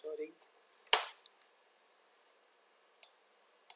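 A sharp computer-mouse click about a second in, with two fainter clicks near the end, as the view is zoomed and scrolled. A brief mumbled voice sound comes just before the first click.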